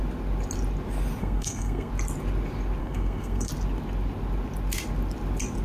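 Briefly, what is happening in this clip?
Wet, sticky sounds of eating rice and fish curry by hand: scattered sharp clicks and smacks as fingers squeeze and mix the rice with curry and pick at the fish. A steady low hum runs underneath.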